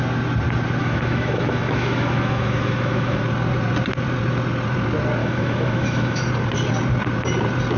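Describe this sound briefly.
Steady low mechanical hum, with scattered light clicks and taps from hands and hand tools working among the hoses and parts of a car's engine bay.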